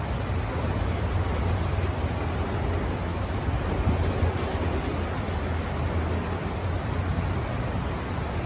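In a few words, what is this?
rain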